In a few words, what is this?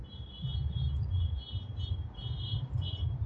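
chirping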